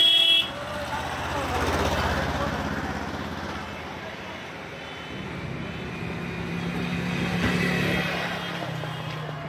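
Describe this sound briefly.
Road traffic.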